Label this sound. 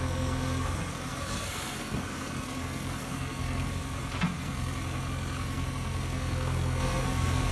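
engine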